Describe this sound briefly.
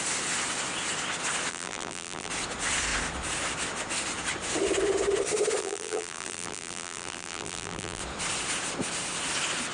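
Aerosol spray-paint cans hissing in repeated short bursts as paint is sprayed onto small diesel-engine parts.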